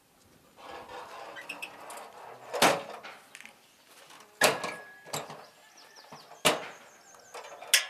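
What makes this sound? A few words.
knocks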